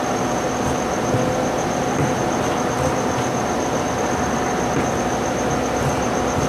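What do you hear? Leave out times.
A steady, high-pitched insect trill over an even hiss, with three faint ticks along the way.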